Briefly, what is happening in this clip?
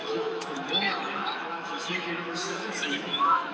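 Scattered shouts and calls from people around a college wrestling mat, overlapping and irregular, with no clear words.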